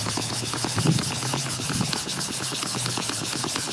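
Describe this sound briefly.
Hand pump being worked to inflate an inflatable kayak's side chamber: air rushing and hissing through the pump and hose in a rapid, even rhythm.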